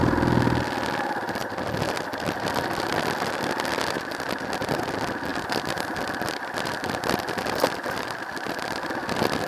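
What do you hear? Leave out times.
Yamaha XT250's air-cooled single-cylinder four-stroke engine running steadily as the bike rides along a dirt road, with frequent clicks and rattles over the top.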